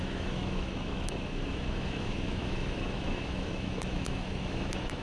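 Harley-Davidson Sportster 1200 Low's air-cooled V-twin running at a steady road speed, with a constant low engine note under heavy wind and road noise on the bike-mounted microphone.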